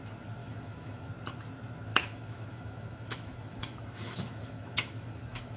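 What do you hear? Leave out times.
A person chewing with close-miked wet mouth sounds.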